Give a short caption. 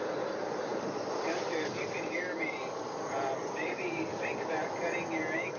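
Hurricane Odile's wind blowing steadily around a boat, heard from inside the hull as a loud, unbroken rush.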